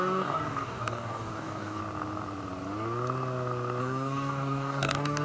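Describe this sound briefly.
Snowmobile engine running under way, its pitch rising and falling again and again as the throttle is worked.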